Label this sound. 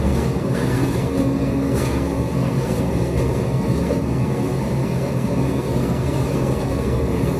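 water tap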